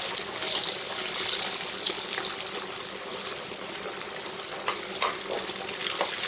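Breaded pompano chunks deep-frying in hot oil, at about 350°F, in a cast-iron pot: a dense, steady sizzle of bubbling oil that eases off a little, with a few sharp clicks.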